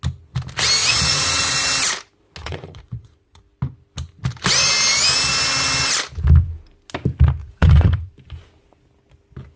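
Cordless drill-driver with a long screwdriver bit running in two bursts of about a second and a half, each rising in pitch as it spins up, backing out the housing screws of an impact wrench. A few low knocks from handling the tool follow the second burst.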